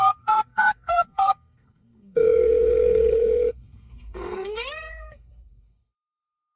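Phone keypad beeps at about three a second, each a little different in pitch, stopping about a second in. Then a steady telephone tone for just over a second, and a cat meows once with a rising pitch.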